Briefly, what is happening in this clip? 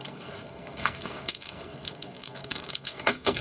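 Light clicks and small metallic rattles of hand wiring work: a crimping tool and crimp terminals being handled while wires are fitted.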